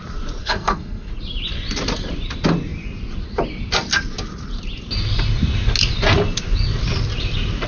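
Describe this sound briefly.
Scattered clicks, taps and scrapes of metal and glass as window panes and their retaining strips are worked out of the rusty steel cab door of a 1960s Galion road grader, with birds chirping in the background.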